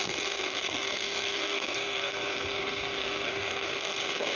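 Easymix 201 MIG welder's arc crackling and sizzling steadily as a bead is run on thin sheet metal, with a faint steady hum under it. The current is set high, at 113 A, so the arc burns holes through the thin sheet.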